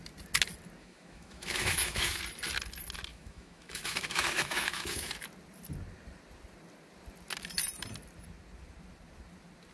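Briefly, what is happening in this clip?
Loose metal screws, bolts and washers jangling in a clear plastic jar as a hand rummages through them, in several separate bouts of rattling.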